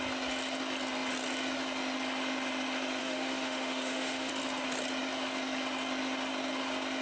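Electric hand mixer running steadily, its beaters whipping chilled cream for Chantilly; a constant motor hum with a whirring noise above it.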